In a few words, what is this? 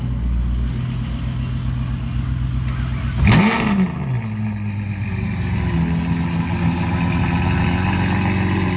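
car engine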